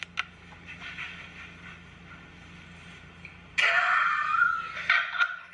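Tinny audio of a dance video played back through a phone's small speaker, with little bass. It is faint for about four seconds, with two light clicks early on, then turns much louder and harsher for the last two seconds.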